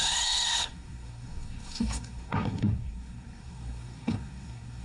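Cordless drill/driver spinning out a 10 mm bolt from the side of the engine: a motor whine that steps up in pitch and cuts off about a second in. A few sharp metal clicks and clacks follow as the parts are handled.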